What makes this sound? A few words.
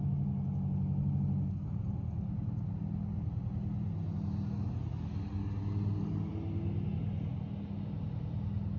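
fire truck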